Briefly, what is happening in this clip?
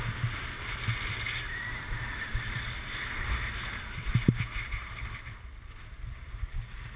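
Skis scraping and carving over packed snow, a hiss that swells and fades with each turn, over wind rumbling on the camera's microphone, with occasional low thumps.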